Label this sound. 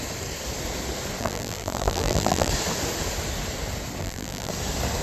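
wind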